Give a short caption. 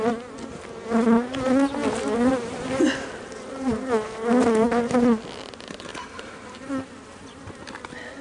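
Honey bees buzzing as they fly close past the microphone, the hum wavering in pitch and swelling and fading as single bees pass.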